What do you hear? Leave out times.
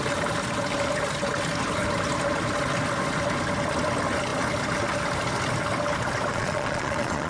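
Water trickling steadily through a small stone-lined channel, with a steady tone running underneath.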